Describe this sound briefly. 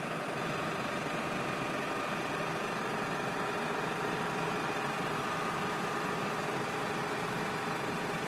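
ECOVACS DEEBOT T30 OMNI robot vacuum running as it drives back and reverses onto its docking station: a steady motor hum with a faint whine.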